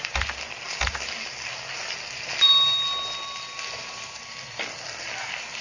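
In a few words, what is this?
sizzling pot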